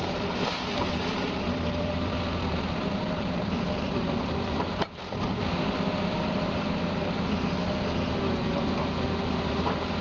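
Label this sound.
machinery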